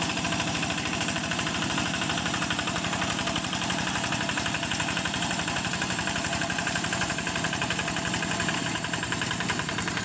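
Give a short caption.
Yanmar single-cylinder diesel engine of a two-wheel hand tractor running steadily under load while it plows soft paddy mud.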